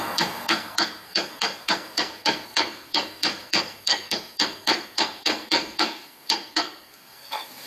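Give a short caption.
Ball-peen hammer striking a piece of metal tube on an anvil.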